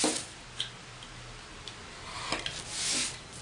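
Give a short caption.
Scissors cutting paper freehand.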